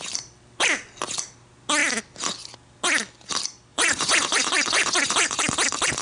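Pink cat Oshaberi Piropiro Doubutsu talking squeeze toy squawking as it is squeezed, its tongue shooting out: each squeeze gives a squeal that falls in pitch, like a little voice. The squeals come singly about every half second. From about three and a half seconds in they come in a fast run of several a second.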